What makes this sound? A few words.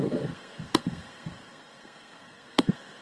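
computer mouse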